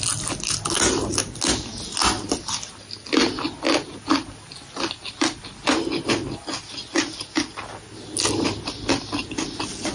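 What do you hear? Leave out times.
A person chewing and crunching mouthfuls of food.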